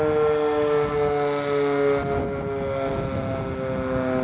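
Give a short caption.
Sentry 10V mechanical tornado siren sounding a short alert.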